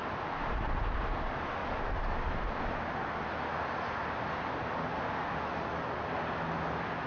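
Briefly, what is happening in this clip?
Steady outdoor traffic and street noise.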